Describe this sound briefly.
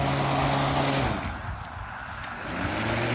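Corded electric lawn mower's motor and blade running with a steady hum.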